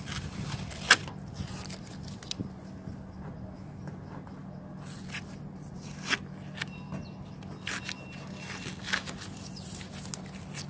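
Masking tape being peeled off a freshly spray-painted car door handle: scattered crackles and small snaps, the sharpest about half a second in, over a steady low hum.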